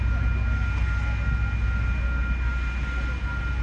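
Union Pacific passenger cars rolling past at a grade crossing: a steady low rumble of the train moving by, with a steady high-pitched ringing over it.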